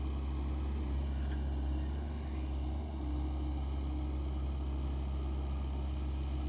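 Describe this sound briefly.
SANY SY75C excavator's diesel engine running steadily while it digs, a constant low drone.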